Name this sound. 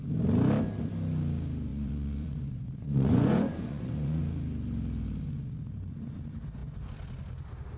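car exhaust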